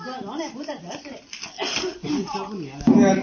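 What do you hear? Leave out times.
Speech only: several people talking in the background, with no clear words.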